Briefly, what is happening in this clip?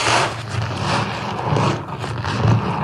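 Soap-soaked sponge squeezed and kneaded by hand in thick lather: wet squishing and crackling of foam, swelling and easing with each squeeze.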